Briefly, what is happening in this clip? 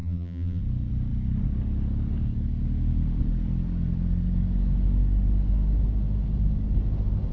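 Motorcycle engine running under way with low road and wind rumble.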